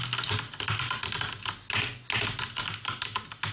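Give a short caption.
A computer keyboard being typed on.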